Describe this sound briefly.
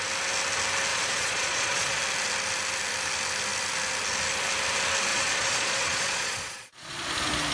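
A power tool working metal, running steadily with a loud even hiss over a steady hum.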